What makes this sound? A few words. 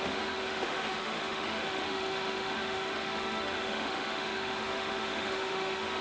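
blower fan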